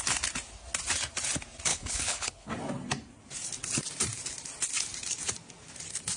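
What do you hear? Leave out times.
Plastic-wrapped tissue packs and toilet paper rolls crinkling and rustling as they are pushed and set into place on a shelf and in a drawer, with irregular crackles, taps and sliding scrapes.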